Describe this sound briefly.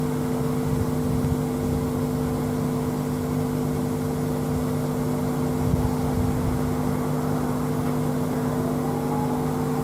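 Steady low hum made of several constant tones under a faint hiss.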